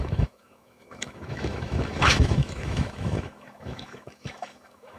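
A fishing rod being cast: one loud whoosh of the rod swing about two seconds in.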